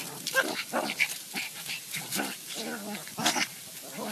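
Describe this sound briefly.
Small dogs play-fighting, with short, irregular growls and yaps.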